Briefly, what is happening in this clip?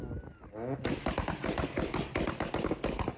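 A tuned car's engine revved hard.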